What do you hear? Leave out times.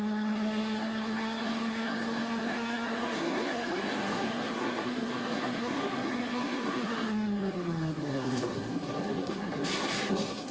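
Car engine heard from inside the cabin, running at a steady pitch that steps up and down a few times.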